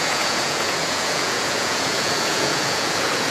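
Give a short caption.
OO gauge model trains running on the layout's track: a steady rushing rumble of metal wheels on the rails.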